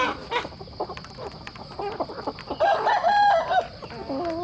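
Chickens clucking as they feed, with sharp taps of beaks pecking at a trough. About three seconds in, one bird gives a louder drawn-out call lasting about a second.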